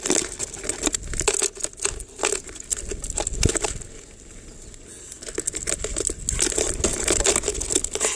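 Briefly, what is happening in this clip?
Small birds feeding at a plastic-bottle feeder: a dense, irregular run of clicks and rustles as beaks peck and crack black sunflower seeds and shift the seeds against the plastic, with wings fluttering now and then.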